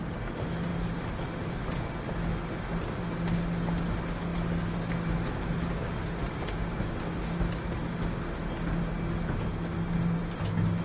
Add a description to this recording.
From the station platform to the station hall exit direction, Binaural recordings, Sony PCM D50 + Soundman OKM II